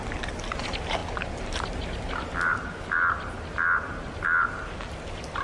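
Common raven calling: a run of four rough croaks about two-thirds of a second apart, then one more near the end.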